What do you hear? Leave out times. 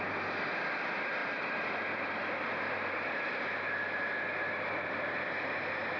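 InterCity 125 HST diesel power car running slowly along a station platform: a steady rumble and rush of engine and train.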